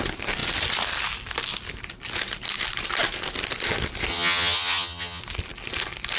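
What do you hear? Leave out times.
Foil trading-card pack wrappers crinkling in irregular bursts as they are handled and torn open by hand.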